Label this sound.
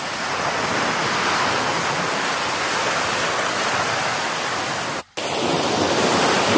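wind and surf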